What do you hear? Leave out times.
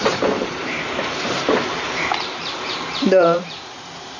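Amla and ground spice paste sizzling in hot oil in a clay pot, with a steady hiss and several irregular knocks and scrapes of a wooden spatula stirring against the pot.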